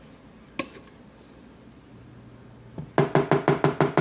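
A silicone spatula knocked against the rim of a mixing bowl to shake off whipped cream: one tap about a second in, then a fast run of taps, about seven or eight a second, from about three seconds in, each with a short ringing tone.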